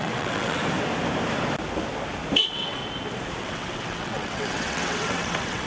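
Busy city street: steady traffic and crowd noise, with a brief, sharp high-pitched tone about two and a half seconds in.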